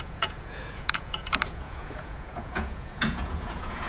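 Handling noise as a clip-on microphone is taken off: several sharp clicks in the first second and a half, then a few softer knocks.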